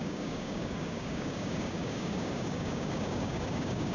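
Rough ocean surf breaking and washing up the beach, a steady rush that grows a little louder toward the end.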